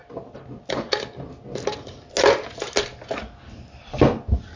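Metal Pokémon card mini tins being handled on a table: a string of short clicks and knocks, the loudest about two and a half seconds in.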